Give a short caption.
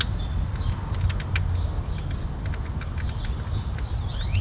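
Scattered sharp clicks and rattles of hands working on engine wiring connectors and parts in a car's engine bay, over a steady low rumble.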